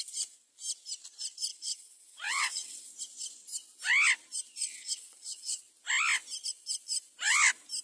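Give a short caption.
Common myna birds calling at the nest during feeding.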